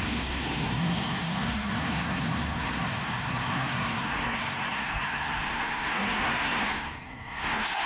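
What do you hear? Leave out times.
Small brushless RC motor, driven by a Hobbywing Skywalker 40A ESC through a brushed-to-brushless converter on a bench test, starts abruptly and spins with a steady whir and a thin high whine.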